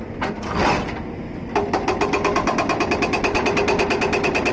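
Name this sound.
hydraulic breaker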